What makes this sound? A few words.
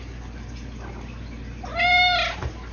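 cat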